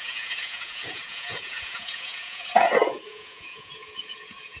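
Chicken and onion masala sizzling in a clay pot, with a few light scrapes of a ladle, then a steel plate clanks down on the pot as a lid about three seconds in, ringing briefly; after that the sizzle is quieter under the lid.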